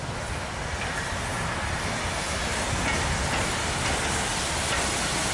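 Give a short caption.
Steam locomotive moving slowly past, hissing steam from its open cylinder drain cocks over a low rumble of wheels on rail.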